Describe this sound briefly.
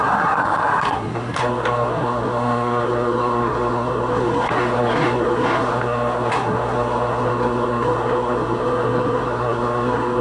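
A vintage Lionel electric model train running on its track: a steady motor buzz over a constant mains hum.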